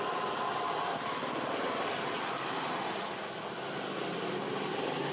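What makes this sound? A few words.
traffic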